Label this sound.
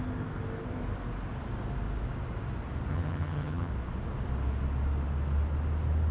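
traffic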